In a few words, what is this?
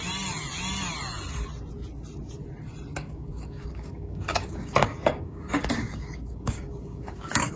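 milk frother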